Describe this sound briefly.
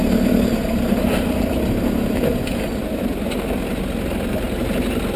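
Nissan Patrol 4x4's engine running at low, steady revs while crawling over loose rock.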